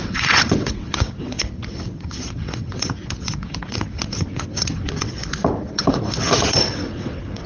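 Nail-stamping tools handled on a table, including a silicone stamper: a run of light clicks and taps, with two short scraping rasps, one just after the start and one about six and a half seconds in.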